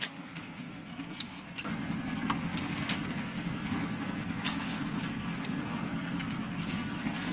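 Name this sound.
boat engine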